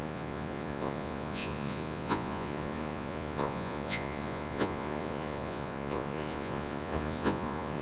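Tennis balls being struck by rackets in a practice rally: sharp pops roughly once a second, with ball bounces on the hard court in between. Under them runs a steady murmur of spectators' voices.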